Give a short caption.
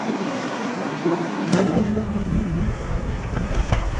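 River water rushing and splashing around a paddled kayak's hull, with a few sharper splashes.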